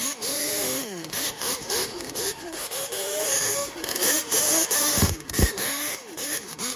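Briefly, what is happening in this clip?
Petrol two-stroke engine of an HPI Savage XL Octane RC monster truck revving up and down again and again as it is driven.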